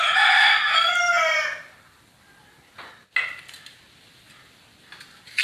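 A rooster crows once, loud and drawn out for about a second and a half, its pitch falling at the end. Later come two sharp clinks of metal on the steel plate.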